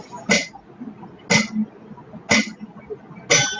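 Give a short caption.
Metronome ticking at 60 beats per minute.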